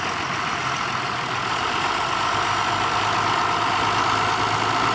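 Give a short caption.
John Deere 6800 tractor's diesel engine running steadily under load as it pulls a reversible plough.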